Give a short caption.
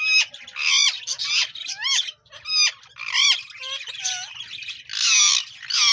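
Rose-ringed parakeet calling.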